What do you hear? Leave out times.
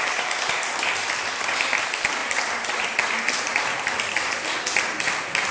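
Audience applauding steadily, a dense clatter of many hands clapping.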